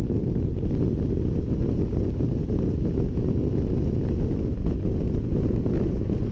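Wind rushing over the bike-mounted camera's microphone on a motorcycle riding at motorway speed, a steady low rumble with no distinct engine note.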